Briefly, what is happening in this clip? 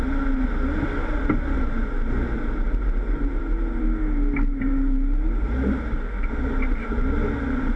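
Jeep Wrangler engine working as the four-wheel-drive crawls an off-road trail, its pitch rising and falling again and again with the throttle over a steady low rumble, with an occasional knock.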